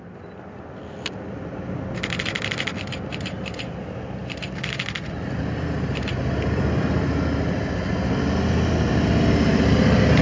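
Police motorcycle engines approaching and passing close, a low engine drone that grows steadily louder. Brief patches of rapid clicking come about two and four seconds in.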